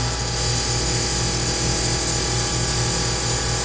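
KRX ultrasonic cleaner running its glasses cycle with the lid closed, giving a steady electric buzz.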